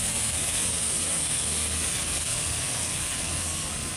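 Steady rain falling, a dense hiss, with traffic on the wet street underneath; the hiss slowly eases over the last couple of seconds.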